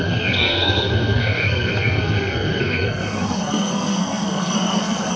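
Insect chorus of crickets or cicadas, several steady high-pitched tones at once. A short bird call sounds about half a second in, followed by a run of four quick chirps. A little past halfway the insect tones change to a higher-pitched set.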